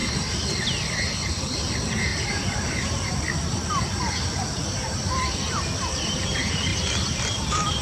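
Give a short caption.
Outdoor ambience: a steady high insect trill.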